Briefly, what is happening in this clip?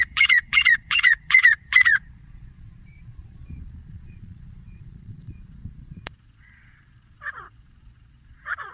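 A grey francolin pair calling.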